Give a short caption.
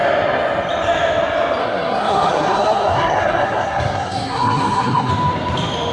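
A basketball bouncing on a hardwood gym floor.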